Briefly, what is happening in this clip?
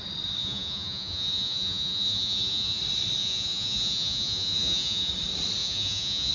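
Vintage trolley car's steel wheels squealing against the rails as it rounds a curve at low speed, over a low rolling rumble. The squeal holds one steady high pitch.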